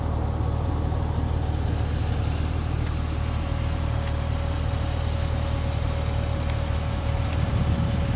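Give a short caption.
Jeep engine idling steadily, a low even rumble.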